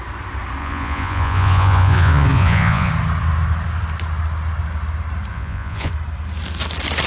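A low engine hum, most likely a passing motor vehicle, swells to a peak about two seconds in and fades. A few light clicks follow, and papery crackling and rustling starts near the end.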